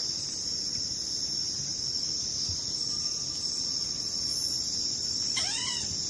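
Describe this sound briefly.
Insects trilling.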